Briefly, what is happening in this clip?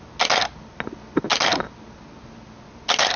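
Canon 5D Mark IV DSLR firing in silent shooting mode.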